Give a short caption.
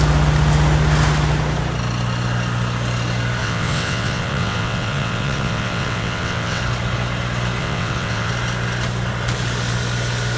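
The Kubota diesel engine of a Madvac CN100 compact sweeper running steadily.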